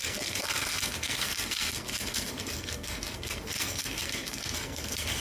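Aluminum foil being crumpled and twisted by hand, a steady run of crinkles.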